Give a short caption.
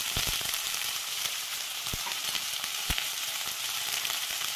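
Fiddlehead fern greens (lingda) and sliced onion sizzling in hot mustard oil in an iron kadhai, a steady hiss. A spatula stirring them knocks against the pan several times.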